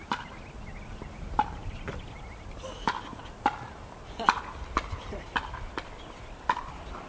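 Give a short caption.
Stunt scooter wheels rolling on a hard court surface, with irregular sharp clacks as the scooter's deck and wheelie bar tap down during manual attempts.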